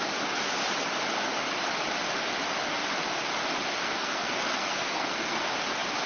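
Waterfall: water rushing steadily down broad sloping rock slabs, a loud, even roar.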